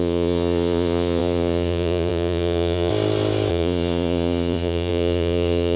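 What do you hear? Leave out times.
Suzuki Satria FU 150's single-cylinder four-stroke engine, fitted with a loud open aftermarket "brong" exhaust, accelerating through the gears.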